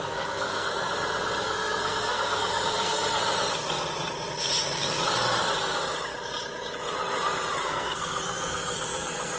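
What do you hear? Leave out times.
Diesel truck engine sound, as played by a scale RC truck's sound unit, running steadily and revving up and down.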